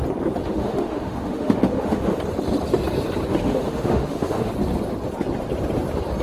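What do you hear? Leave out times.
Puffing Billy narrow-gauge train carriage rumbling and clattering steadily over the rails.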